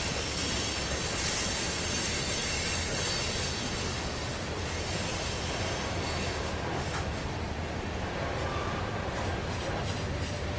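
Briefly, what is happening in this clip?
Cars of a mixed freight train (covered hoppers and tank cars) rolling past close by, with a steady loud rumble and rattle of steel wheels on rail.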